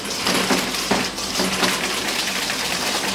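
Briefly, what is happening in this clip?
Wire whisk beating a butter, sugar and egg mixture in a stainless steel bowl: rapid, continuous scraping and clinking of the whisk wires against the metal bowl.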